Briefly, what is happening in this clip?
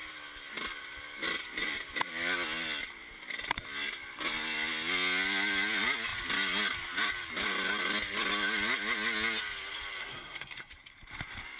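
Yamaha YZ125's single-cylinder two-stroke engine revving hard while being ridden, its pitch climbing and dropping back over and over as the throttle is worked through the gears.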